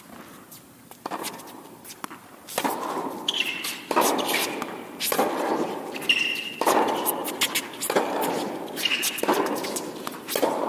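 Tennis ball struck back and forth in a rally on an indoor hard court: about seven sharp racquet hits and bounces, roughly a second and a quarter apart, each echoing through the hall, with short high sneaker squeaks in between.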